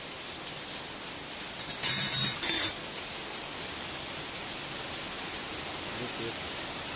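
Metal hand tools clinking and clattering twice, loud and short, about two seconds in, over a steady hiss.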